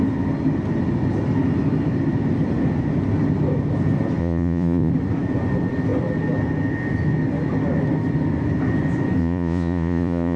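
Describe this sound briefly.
Intercity train running along the line, heard from inside the driving cab: a continuous rumble of wheels on rail with a steady hum of several tones over it and scattered brief clicks.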